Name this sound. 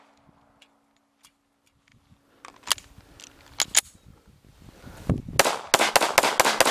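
pistol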